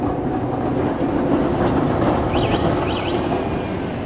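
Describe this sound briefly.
A vintage electric tram passing over a level crossing: a steady rumble of its wheels on the rails, with two short bright rings.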